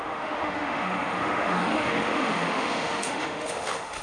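Rushing noise of a vehicle going past, swelling toward the middle and easing off, with a short click about three seconds in.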